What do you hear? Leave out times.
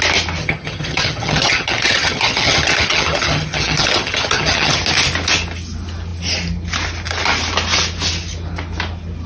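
Paper rustling and crinkling as a greeting-card envelope is handled and opened and the card drawn out.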